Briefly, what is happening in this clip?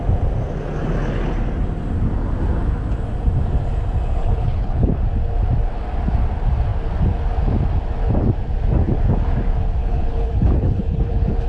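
Heavy wind rumble on the microphone from a Brompton folding bike descending fast, with a steady hum and frequent short rattles and knocks from the bike over the road surface.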